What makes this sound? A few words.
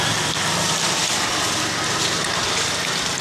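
traffic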